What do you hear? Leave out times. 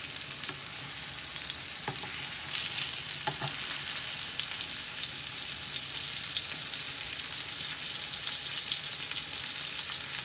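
Hot oil sizzling in a nonstick frying pan.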